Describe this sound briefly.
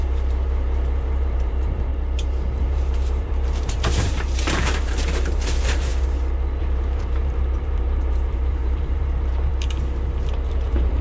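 Steady low rumble aboard a fishing boat at sea.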